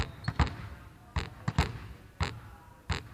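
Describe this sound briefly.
Volleyball bounced on a hardwood court floor before a serve.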